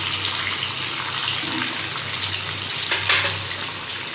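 Watery tomato-and-soy sauce sizzling steadily in a hot frying pan, with one short click about three seconds in.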